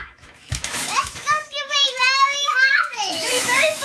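A young child's high-pitched voice: a drawn-out, wordless excited cry held for about a second and a half in the middle, among shorter bits of children's voices.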